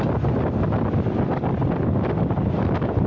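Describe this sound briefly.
Steady wind buffeting the microphone of a handlebar-mounted action camera on a road bike riding at speed, mixed with tyre and road rumble. A few faint ticks sound through it.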